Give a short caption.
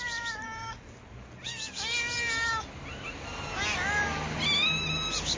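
Several hungry cats meowing for food over and over, their calls rising and falling in pitch and sometimes overlapping.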